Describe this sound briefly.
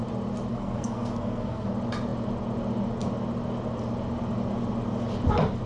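A steady low hum, with a few soft knocks and clicks scattered through it.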